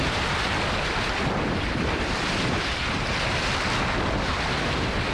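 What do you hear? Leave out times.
Wind buffeting the microphone over the rush of sea water along the hull of a sailboat under way, a loud, steady roar with no break.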